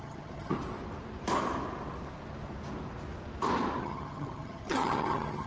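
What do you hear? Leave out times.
Tennis rally.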